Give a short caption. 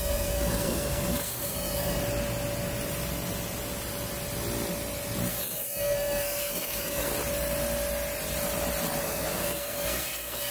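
Pressure washer running with a steady hum, its water jet hissing on the car's body panels and wheels.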